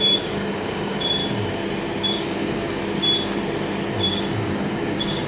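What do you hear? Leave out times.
Steady hum of a CO2 laser cutter's fans and pumps running.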